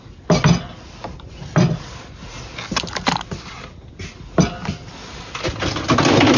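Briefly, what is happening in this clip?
Objects being handled on a shop shelf.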